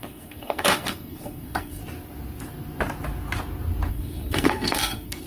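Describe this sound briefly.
Hard plastic parts of a Trumpeter F-14 Tomcat scale model kit clicking, tapping and knocking together as the fuselage and engine nacelles are handled and test-fitted. The clicks come irregularly, some in quick clusters.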